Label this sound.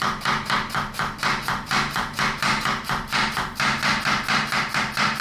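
knife chopping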